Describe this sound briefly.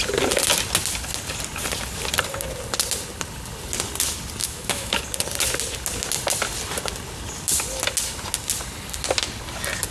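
Small wood campfire crackling, with irregular sharp pops and snaps, a few of them loud.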